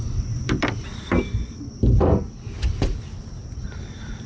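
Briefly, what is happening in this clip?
A handful of sharp knocks and thumps on a boat deck as a flounder is handled and laid on a measuring board.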